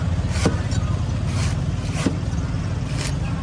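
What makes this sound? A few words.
cleaver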